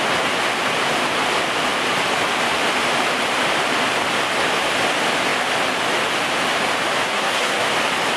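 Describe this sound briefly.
Heavy rain falling on garden foliage and ground: a loud, even hiss that holds steady throughout.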